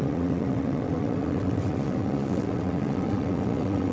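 Steady engine and road noise of a car driving slowly, heard from inside the cabin as an even low hum.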